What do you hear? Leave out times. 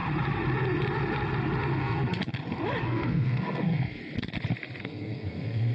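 Muffled underwater rumble with a low, steady hum, picked up by a GoPro in its waterproof housing lowered into the sea.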